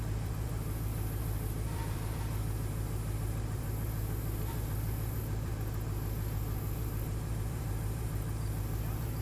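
Pickup truck engine idling: a steady low rumble that holds level throughout.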